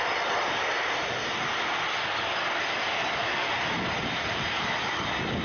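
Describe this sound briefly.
Boeing 787-8 Dreamliner's twin turbofan engines at takeoff power during the takeoff roll: a loud, steady jet roar.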